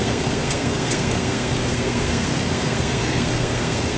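Steady low hum of room ventilation, with a few faint light metal ticks about a second in as a feeler gauge is worked around the coupler face.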